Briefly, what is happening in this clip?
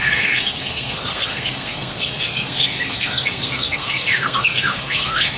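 Taiwan barbets calling.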